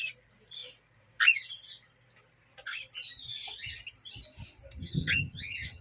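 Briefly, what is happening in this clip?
Young pet parrots, cockatiel chicks among them, giving short high chirps and squawks in irregular, scattered bursts.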